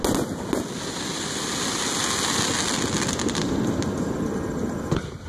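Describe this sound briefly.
Aerial firework shells bursting in an irregular series of sharp booms, sometimes two or three in quick succession.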